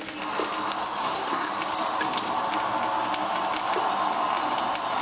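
Thin stream of water running from a kitchen faucet into a stainless-steel sink: a steady trickle, with small irregular clicks over it.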